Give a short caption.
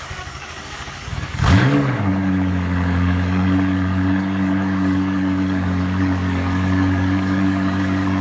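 McLaren 675LT Spider's 3.8-litre twin-turbo V8 being started: a few faint clicks.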